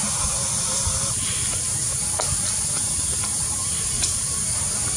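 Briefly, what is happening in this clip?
Steady hissing outdoor background noise over a low rumble, broken by a few sharp clicks.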